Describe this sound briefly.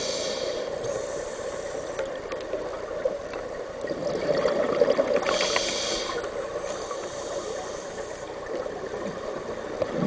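Scuba diver breathing through a regulator underwater.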